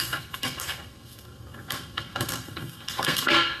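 Scattered light clicks and rustles of a phone charger and its cable being handled at a leather handbag, with a denser cluster of handling noise near the end.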